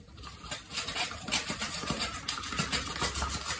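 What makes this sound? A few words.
scratching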